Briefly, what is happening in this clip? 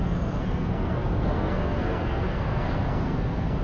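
Steady city traffic noise: a continuous low rumble of cars idling and moving past on a busy road.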